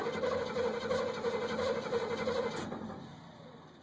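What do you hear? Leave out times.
Starter cranking a 1979 Pontiac Trans Am's V8 with the ignition disabled for a compression test.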